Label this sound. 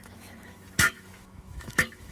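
kick scooter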